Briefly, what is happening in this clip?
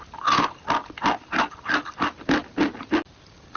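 Close-miked chewing and crunching of a dry chalk block, in quick runs of sharp crunches broken by short pauses, with moist mouth sounds as the chalk turns to paste.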